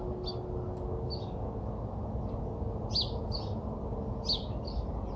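Garden birds chirping: short, high chirps come and go, with a few quick pairs about three and four and a half seconds in, over a steady low outdoor background noise.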